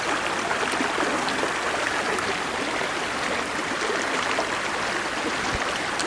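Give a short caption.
Small shallow river running steadily over its bed, a continuous rush of water with a few faint ticks.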